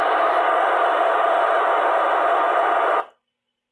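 FM transceiver's receiver static on the ISS 145.800 MHz downlink between the astronaut's transmissions: a loud, steady hiss with no signal on the channel. It cuts off abruptly a little over three seconds in.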